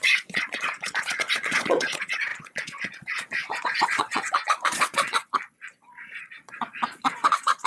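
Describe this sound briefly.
Domestic chickens clucking and squawking as a herding dog moves them around the pen, the calls coming in quick irregular runs throughout.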